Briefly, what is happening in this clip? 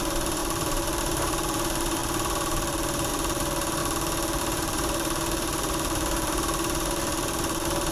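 Steady mechanical whirr and hum of a home-movie film projector running.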